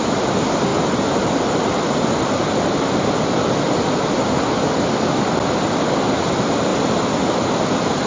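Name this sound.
waterfall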